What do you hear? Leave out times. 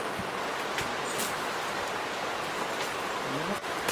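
Steady rushing noise, like running water, with scattered faint rustles and snaps of brush and twigs.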